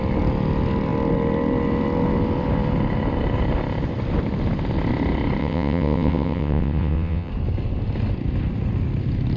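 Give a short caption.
Trail motorcycle engine running while riding along, its pitch rising and easing with the throttle in long stretches over a steady low rumble.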